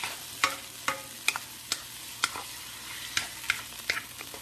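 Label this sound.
frying food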